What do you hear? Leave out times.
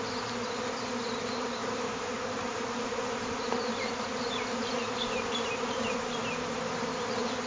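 Many honeybees humming together: a steady, even drone of wingbeats with a clear low pitch.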